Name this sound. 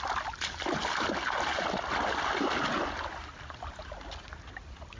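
water splashing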